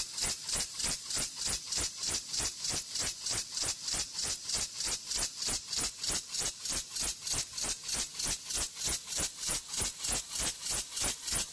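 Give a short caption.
A 6000 W fiber laser cutting machine cutting steel plate.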